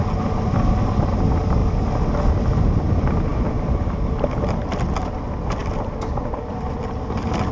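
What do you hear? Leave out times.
Motorcycle engine running steadily at low road speed, mixed with wind buffeting on the microphone and tyres crunching over a gravel road.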